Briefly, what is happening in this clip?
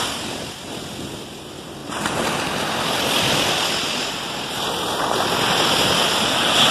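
Small waves breaking and washing up a sandy beach, with wind on the microphone.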